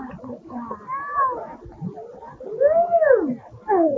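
A young child's high, drawn-out cries or squeals that rise and fall in pitch, several short ones and then a longer, louder one about three seconds in.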